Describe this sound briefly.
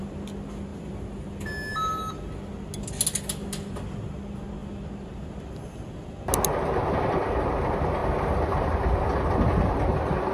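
Train running, heard from inside the carriage.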